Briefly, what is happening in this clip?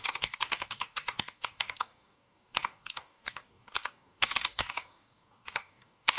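Mechanical keyboard typing.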